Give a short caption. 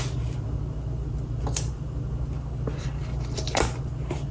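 Handling of card stock, paper and craft tools on a table: irregular light taps, clicks and rustles, a few sharper knocks among them, over a steady low hum.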